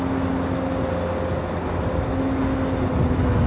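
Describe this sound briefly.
Heavy Caterpillar earthmoving machinery working: a 390D excavator loading 773D dump trucks, their diesel engines and hydraulics running with a steady hum whose pitch shifts up and down.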